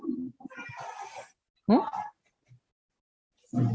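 A short vocal call sweeping steeply upward in pitch about two seconds in, among fainter scattered sounds, with a brief low voiced sound near the end.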